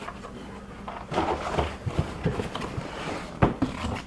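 Cardboard boxes and plastic packaging being handled: rustling and scraping as packages are set down and pulled from a shipping box, with a sharp knock late on.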